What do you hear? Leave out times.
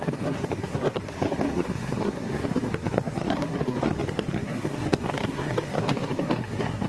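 Wind buffeting the microphone on a moving motorcycle, steady throughout, with the engine's low hum running underneath at road speed.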